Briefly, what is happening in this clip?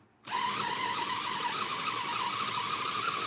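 Knocks and clatter as an electric food chopper is loaded and put together.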